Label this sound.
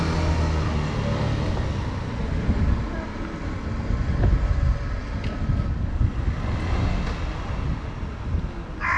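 crow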